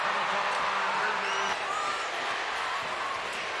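Arena crowd cheering after a made three-pointer, a steady roar with a few voices faintly over it.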